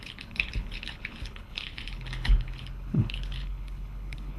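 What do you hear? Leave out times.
Adhesive tape being pressed and rubbed down by fingers over the ports of an ABS module's metal hydraulic block, giving a run of small irregular crackles and taps.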